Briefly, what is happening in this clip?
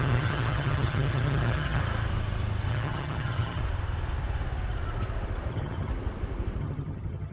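Honda Super Cub C125's single-cylinder engine and exhaust running under way, over a steady rush of wind.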